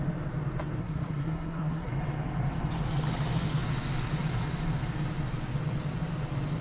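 Batter-coated shrimp going into hot oil about two and a half seconds in, setting off a hissing sizzle as the shrimp tempura fries, over a steady low mechanical hum.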